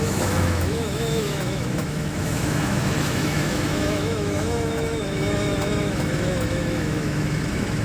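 Truck engine and road noise heard from inside the cab while driving, steady throughout, with a wavering voice-like tone over it at times.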